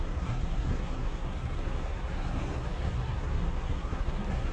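Semi truck's diesel engine running as the tractor moves slowly, a steady rumble.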